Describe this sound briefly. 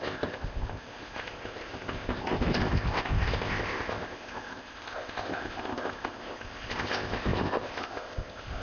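Mountain bike descending a rough dirt and rock trail: tyres rolling over the ground and the bike rattling, with frequent short knocks over bumps and wind on the microphone.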